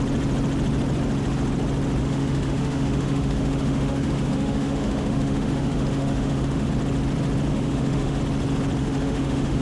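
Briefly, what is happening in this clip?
Helicopter engine and rotor running steadily: a constant, loud hum with two low steady tones, unchanging throughout.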